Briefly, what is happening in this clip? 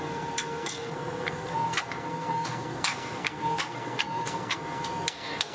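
Power hammer striking a red-hot steel axe blank in irregular blows, over a steady high machine hum.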